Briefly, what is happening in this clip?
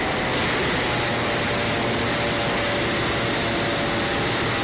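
Motor and propeller of a Tech One Extra 330 model aerobatic plane, heard loud and close from its onboard wing camera with rushing airflow.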